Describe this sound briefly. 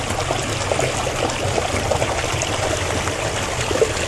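Steady rushing water of a mountain stream or torrent, running evenly, with a few faint ticks.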